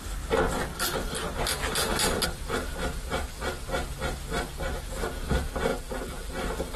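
Socket ratchet clicking as it turns a bolt, in quick even strokes of about four or five clicks a second, with a few sharper metallic clicks before the steady run.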